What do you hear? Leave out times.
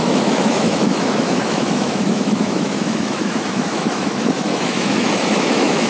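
Sea waves surging and washing up on a sandy beach, with wind blowing on the microphone.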